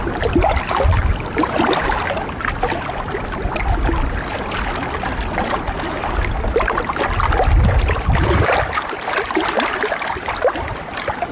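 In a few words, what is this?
water lapping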